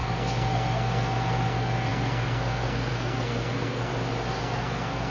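Outdoor heat pump condensing unit running: steady compressor hum under the rush of the condenser fan. It is a unit reported to be blowing a little warm.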